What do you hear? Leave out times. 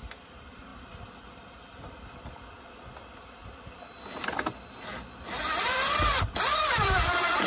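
Cordless power driver running on a fastener in a chainsaw's housing.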